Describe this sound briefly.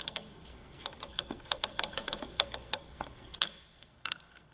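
Irregular small clicks and ticks of a screwdriver working the screws of a motorcycle's plastic throttle housing to loosen them.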